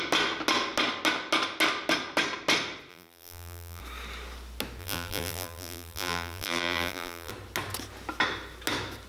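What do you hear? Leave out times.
Rubbing and brushing on the leather bottom of a cowboy boot: a glue brush spreading glue and hands pressing a new leather shank cover down.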